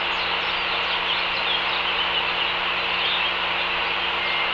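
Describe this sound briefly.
Steady outdoor background hiss with short, scattered bird chirps throughout, over a faint steady low hum.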